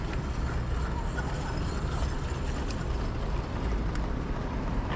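Steady street traffic noise with a low wind rumble on the action camera's microphone while cycling, and a few faint ticks.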